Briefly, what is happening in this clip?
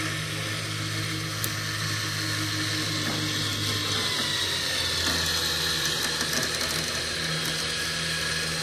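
A winch motor runs steadily, reeling in the cable that drags an old Allis-Chalmers tractor.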